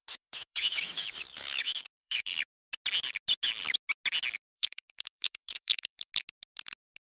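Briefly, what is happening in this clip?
Swiftlet call recording (a mixed lure track for swiftlet nesting houses): rapid, high-pitched chirping and twittering from many birds, chopped by many brief silences.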